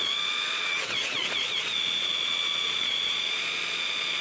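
Hand blender with a chopper bowl attachment running at speed, grinding raw hake, milk and cream cheese into a fine paste. It gives a steady high whine whose pitch wavers briefly about a second in, as the load shifts, then holds steady.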